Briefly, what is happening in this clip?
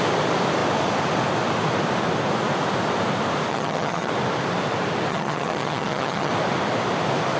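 Ocean waves breaking on the shore with a very strong breeze blowing in off the sea: a continuous rush of surf that swells and eases only slightly.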